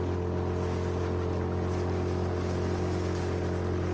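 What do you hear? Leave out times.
Honda 2.3 hp four-stroke outboard motor running at a steady speed, driving a small boat across choppy water.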